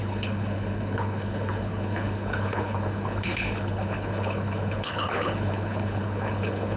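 Plastic spoon stirring soup in a cooking pot, knocking and clinking against the pot at irregular moments. There is one clearer, ringing clink about four and a half seconds in.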